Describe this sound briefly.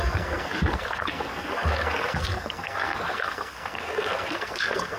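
Kayak paddle strokes on calm river water: a steady wash of splashing and dripping with many small splashes and drips.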